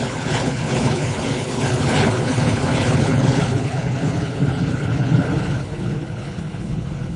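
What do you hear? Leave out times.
Twin-engine jet airliner passing overhead in its takeoff climb: a rough engine roar.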